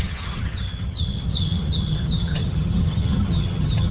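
A songbird singing a run of about five quick, clear notes, each sliding down in pitch, then after a short pause a second run of about three. A steady low rumble runs underneath.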